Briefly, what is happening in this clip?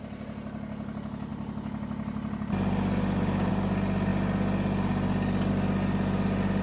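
Kubota BX23S sub-compact tractor's three-cylinder diesel running close by at steady high revs while its loader grapple works a large rock out of the ground.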